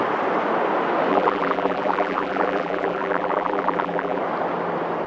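Steady seaside ambience: an even wash of surf, easing off a little about four and a half seconds in and stopping abruptly near the end.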